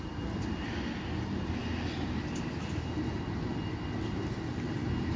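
Diesel passenger train's engine giving a low, steady rumble as the train approaches the level crossing.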